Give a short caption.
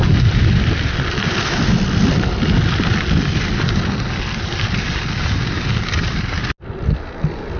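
Riding noise from a gravel bike: wind rushing over the camera microphone and the tyres rolling over a dirt trail, a steady rushing sound with a strong low rumble.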